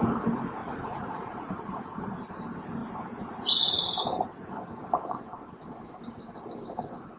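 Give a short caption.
Small birds chirping and trilling in a steady stream of short high calls.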